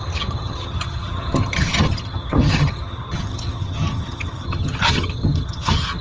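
Knife slicing a skipjack tuna fillet on a wooden cutting board, with several sharp taps and knocks of the blade and fish against the board over a low rumble.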